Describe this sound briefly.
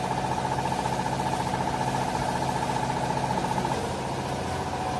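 A machine running with a steady hum made of several even tones.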